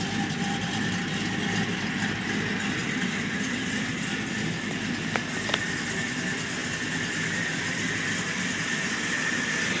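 1991 Ford Bronco's cammed 302 V8 idling steadily through aftermarket headers and a Flowmaster exhaust. Two brief sharp clicks come a little past halfway.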